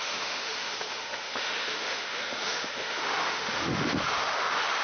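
Skis sliding and scraping over packed snow, with wind buffeting the microphone; the noise swells and is loudest about four seconds in.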